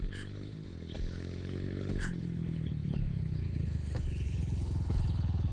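Motorcycle engine running as it approaches, growing steadily louder.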